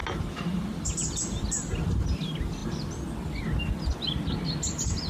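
Small birds chirping faintly, many short calls and quick pitch glides, over a low rumbling background noise.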